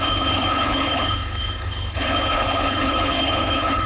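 Desk telephone bell ringing: two long rings with a short gap between them, the second starting about two seconds in.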